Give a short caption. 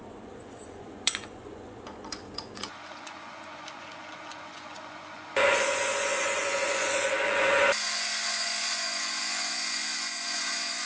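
A few light metallic clicks from a hex key tightening the vise-jaw screws.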